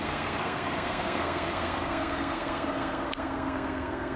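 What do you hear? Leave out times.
Ocean surf breaking and washing up the beach, a steady rush of waves.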